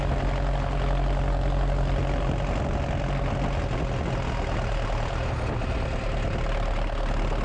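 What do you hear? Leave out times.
New Holland T5050's four-cylinder diesel engine running while driving, heard close to its upright exhaust stack. The engine note is loud and steady, stepping to a different pitch several times.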